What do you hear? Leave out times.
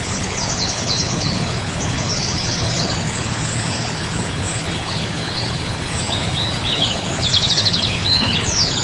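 Several songbirds chirping and singing over a steady outdoor background hiss.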